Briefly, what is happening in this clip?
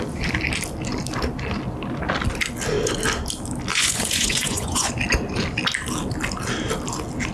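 Close-miked biting and chewing of crispy fried snacks.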